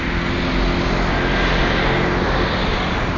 全家便利商店台東大竹店, Dawu Township - Parking in the convenience store
Parking in the convenience store, Chicken crowing, Traffic sound
Taitung County, Taiwan, 2 April 2018